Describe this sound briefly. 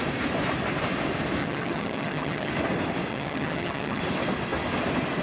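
Freight train of tank cars and a boxcar rolling past at trackside: a steady rumble and rattle of steel wheels on the rail, with clicks as the wheels cross rail joints.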